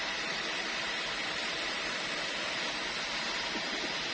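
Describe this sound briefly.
Large band sawmill running steadily: a constant, even machine noise with a high hum.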